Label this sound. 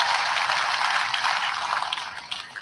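applause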